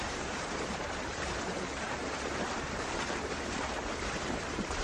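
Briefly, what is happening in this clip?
Steady rush of water and wind from a boat moving across a lake, with a low rumble underneath.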